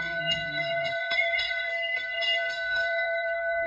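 Brass temple bell struck rapidly and repeatedly by its clapper, about four strokes a second. Its tones ring on steadily underneath, and the strokes stop about three and a half seconds in, leaving the bell ringing.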